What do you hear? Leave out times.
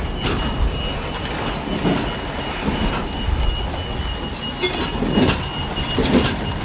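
Freight train passing: cars rolling with a thin high wheel squeal and scattered clicks of wheels over rail joints.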